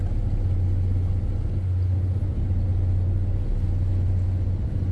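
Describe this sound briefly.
Steady low drone of a ship's engine running, throbbing in an even, slow beat.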